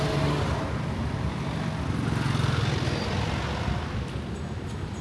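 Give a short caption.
City street traffic.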